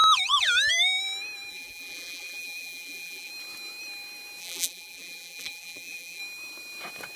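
Minelab SDC 2300 gold detector's steady threshold tone, broken shortly after the start by a loud warbling target signal that swings up, wobbles, dips and climbs back to the threshold. It is the signal of a small metal target in material passed over the coil. A single sharp click about four and a half seconds in.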